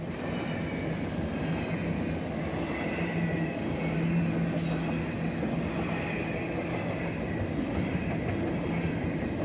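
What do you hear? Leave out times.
Freight cars of a long intermodal train rolling past close by: a steady rumble of steel wheels on rail.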